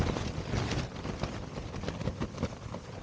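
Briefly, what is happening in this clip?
Storm wind gusting against a Pumori mountain tent, its fabric flapping and snapping in surges. Irregular knocks and clicks run through it.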